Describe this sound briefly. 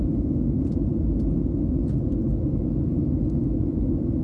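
Steady low drone of cabin noise inside a Boeing 737-700 in flight, heard from a window seat: its CFM56-7B jet engines and the airflow over the fuselage.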